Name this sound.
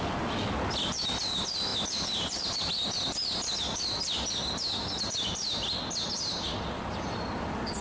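birds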